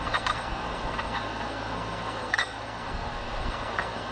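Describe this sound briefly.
A few scattered light metallic clinks as a flathead bolt is set into the countersunk holes of a steel bearing plate, checking that the countersinks are all about the same depth, over a steady fan hum.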